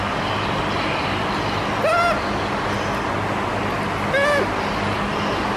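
Baby macaque giving two short high calls about two seconds apart, each rising and then falling in pitch.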